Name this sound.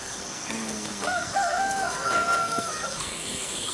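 rooster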